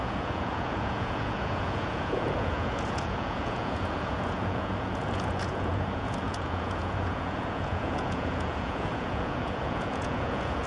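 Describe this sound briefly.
Steady traffic noise from highway traffic on the interchange.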